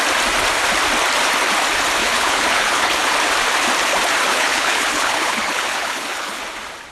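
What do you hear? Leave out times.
Spring-fed stream rushing over stones.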